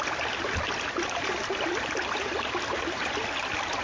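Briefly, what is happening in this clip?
Shallow stream trickling and babbling over rocks, a steady water sound with many small splashes.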